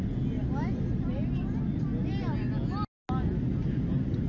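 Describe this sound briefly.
Steady low drone of an airplane cabin in flight.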